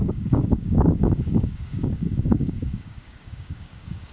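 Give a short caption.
Strong wind buffeting the microphone in gusts, a low rumbling roar.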